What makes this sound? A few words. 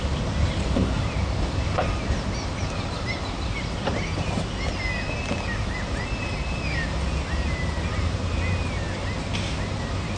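birds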